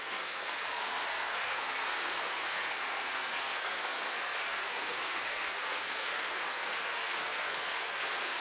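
A large audience applauding steadily, a dense even clapping without a break.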